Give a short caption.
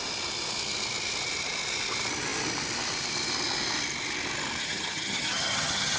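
Battery-powered TOMY Trackmaster toy trains running on plastic track, their small electric motors and gears giving a steady whirring noise.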